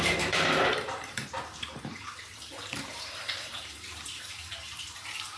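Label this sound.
person eating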